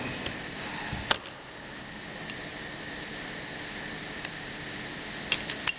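Automatic through-hole component insertion machine running: a steady mechanical hum with faint high whining tones, broken by about five sharp clicks at uneven intervals, the loudest a little over a second in.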